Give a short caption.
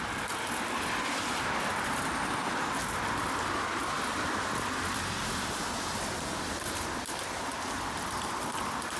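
Steady road traffic noise heard while riding a bicycle along a paved sidewalk, swelling a little a couple of times as cars pass, with scattered light clicks and rattles.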